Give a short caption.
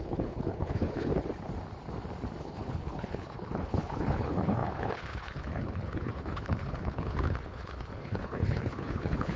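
Wind buffeting the microphone from a moving car, over the steady hiss of tyres on a wet road.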